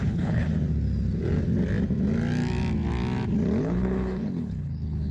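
ATV engine running under throttle, its pitch rising and falling as the rider speeds up and eases off, with one long swell and drop a little past the middle.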